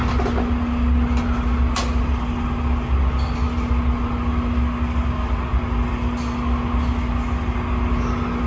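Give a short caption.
Historic Otis hydraulic freight elevator travelling between floors: a steady hum over a low rumble.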